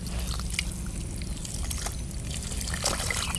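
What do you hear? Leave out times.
Wet mud squelching and shallow water splashing as hands dig through a swampy mud bed and feet tread in it. The squelches and splashes come irregularly throughout.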